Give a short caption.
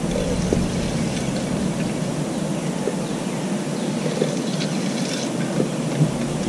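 Wind rumbling steadily on the microphone.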